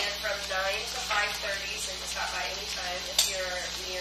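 Indistinct talking, too low or off-microphone for words to be made out, with two sharp clicks: one right at the start and one about three and a half seconds in.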